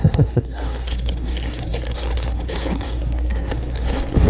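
Plastic bags of soft-plastic fishing baits crinkling irregularly as they are handled and sorted through.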